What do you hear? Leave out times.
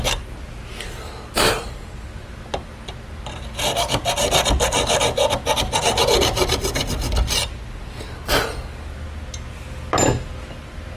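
Round file rasping in quick back-and-forth strokes inside a small metal tube held in a vise, roughing the bore so it will take solder.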